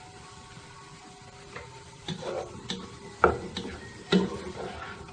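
Wooden spatula stirring diced capsicum, carrots, peas and chicken in a stone-coated wok over a low flame. From about halfway in it scrapes and knocks against the pan several times.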